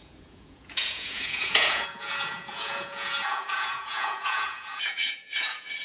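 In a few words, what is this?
hand file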